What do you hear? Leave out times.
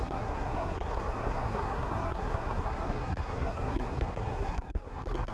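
Steady wind and road noise on a motorcycle-mounted microphone at highway speed, over the low drone of a 1991 Kawasaki Voyager's engine.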